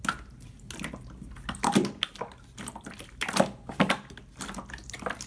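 Clear slime being stretched and squeezed by hand, making irregular wet clicks and pops.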